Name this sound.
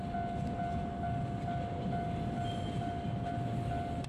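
level crossing bell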